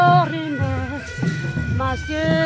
8J6V5HMH+8R - Leh - Ladak - Inde
Leh - Ladak - Inde
Procession sur les hauteurs de la ville
Fostex FR2 + AudioTechnica AT825